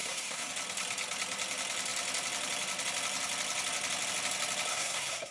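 Chaika-134A zigzag sewing machine running at speed and stitching a zigzag seam through cloth, a fast, even needle rhythm. It stops suddenly near the end.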